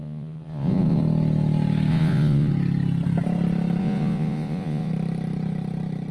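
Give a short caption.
A motor vehicle engine running steadily nearby.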